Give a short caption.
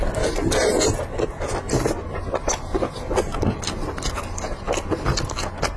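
Close-miked eating sounds of spicy braised lamb shank being chewed: a steady stream of irregular wet smacks and mouth clicks, with meat pulled from the bone by hand.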